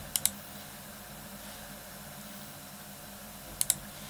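Computer mouse clicking: a quick double click just after the start and another near the end, in near silence.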